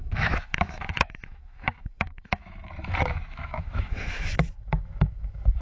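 Wind rumbling on an action camera's microphone on a pole, with irregular knocks and clicks and bursts of rustling as the pole is handled on a moving chairlift.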